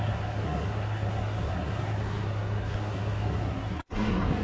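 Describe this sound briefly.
Motorboat engine running steadily at speed, a low drone, with water rushing past the hull.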